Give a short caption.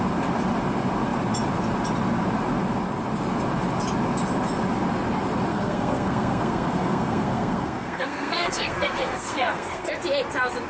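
Steady in-flight cabin noise of an Airbus A380 airliner.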